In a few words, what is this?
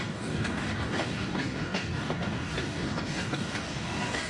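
train horn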